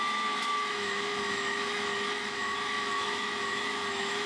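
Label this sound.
meat grinder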